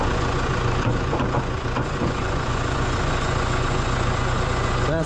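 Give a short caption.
Tractor diesel engine running steadily as the New Holland's front-loader bucket is used to press wooden fence stakes into the ground.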